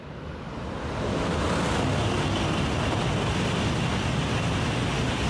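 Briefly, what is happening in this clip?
N700-series Shinkansen bullet train rushing past the platform at speed.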